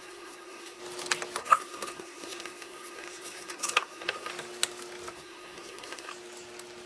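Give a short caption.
Scattered metal clicks and clinks of hand tools and an alternator being fitted into its bracket in a car engine bay, over a steady low hum.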